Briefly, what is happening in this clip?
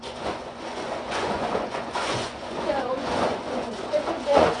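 Indistinct voices of several people talking in a room, with rustling and tearing of gift wrapping paper as presents are unwrapped.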